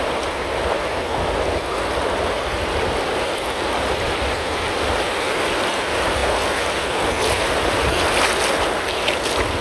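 Sea surf washing through the shallows, with wind on the microphone. Sharper splashing crackles come in over the last few seconds.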